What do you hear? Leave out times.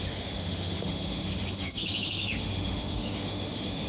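Snail kite calling.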